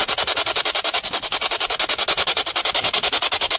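Spirit box, a radio rapidly sweeping through stations and played through a small portable speaker, giving choppy bursts of radio static at about ten a second.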